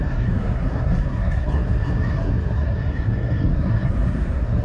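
Motorcycle riding at steady road speed: heavy wind noise on the microphone over engine and tyre noise, with the tyres humming over a grooved, ridged road surface and a steady whine above it.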